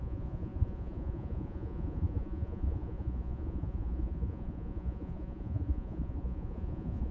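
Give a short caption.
Car driving on a freeway, heard from inside the cabin: a steady low drone of tyres on the road and the engine, with a constant hum running through it.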